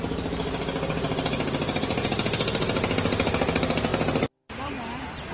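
An engine running steadily with a fast, even pulsing beat. It cuts off suddenly about four seconds in.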